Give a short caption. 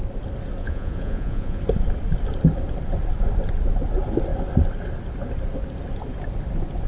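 Muffled underwater sound heard through a camera's waterproof housing: a steady low rumble of moving shallow seawater with scattered faint clicks and taps.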